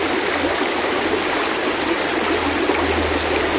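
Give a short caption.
Waterfall: a steady, dense rush of falling water.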